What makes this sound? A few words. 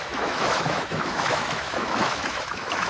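river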